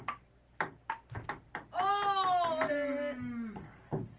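Table-tennis ball clicking sharply off paddles and table during a fast rally, several hits a second. About two seconds in, a person's long drawn-out vocal cry, falling in pitch, is the loudest sound, and a few more ball clicks follow near the end.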